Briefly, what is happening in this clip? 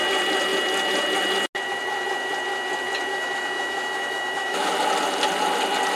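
Mini lathe running and turning a bolt blank under power feed from the leadscrew: a steady motor and gear-train sound with a thin high whine.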